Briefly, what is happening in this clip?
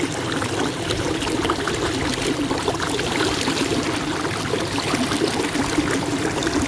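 Water trickling and lapping against a kayak's hull as it moves, a steady wash.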